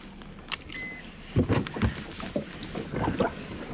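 A short high beep about a second in, then irregular knocks and bumps of handling on the aluminum boat's hull.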